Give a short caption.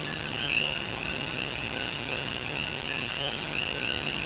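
Chorus of Puerto Rican coquí frogs: many overlapping short, high chirping calls over a steady background hiss.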